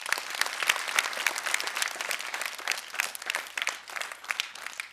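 Audience applauding: many hands clapping in a dense patter that starts suddenly and thins out near the end.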